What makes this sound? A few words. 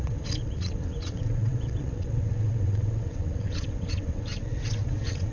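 duckling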